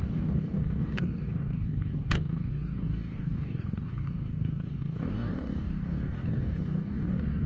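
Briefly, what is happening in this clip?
Dirt bike engine running hard, loud and close, with wind and trail noise over a helmet-mounted microphone. A few sharp clicks stand out over the engine sound.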